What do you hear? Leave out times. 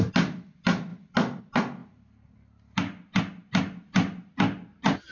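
Hammer driving nails into wooden boards.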